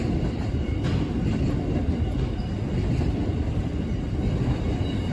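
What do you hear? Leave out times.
Intermodal freight train's container wagons rolling past, a steady rumble of steel wheels on rail with faint high wheel squeals now and then.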